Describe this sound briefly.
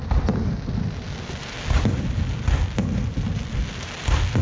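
Aerial fireworks display: shells bursting one after another in sharp bangs and deep booms.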